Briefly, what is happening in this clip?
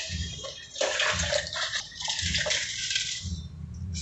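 Water poured from a plastic jug through a funnel into a dishwasher's salt reservoir, in several short pours of splashing and trickling.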